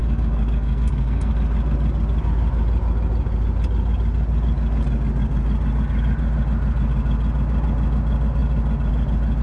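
1970 Chevrolet Corvette's 350 V8 with side exhaust pipes idling steadily, a constant low rumble heard from inside the cabin.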